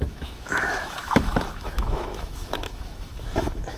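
Scattered sharp knocks and clicks of gear being handled aboard a plastic kayak, over water lapping at the hull.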